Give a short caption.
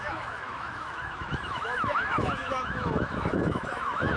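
Police sirens sounding.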